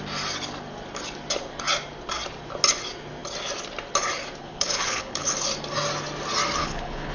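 Wire whisk scraping and clicking against the inside of a stainless steel pot as thick walnut-and-grape-molasses paste is scraped out, a run of irregular scrapes and taps that stops near the end.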